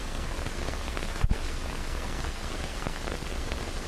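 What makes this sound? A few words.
film hiss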